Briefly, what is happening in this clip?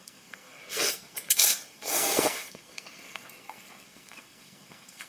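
Instant ramen noodles being slurped off chopsticks in several short, noisy slurps.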